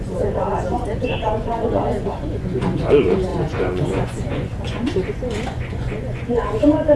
The sound captures the lively atmosphere at the WDR 5 hotline just next to the broadcasting studio (on air with WDR 5 Tagesgespräch) at the Funkhaus Cologne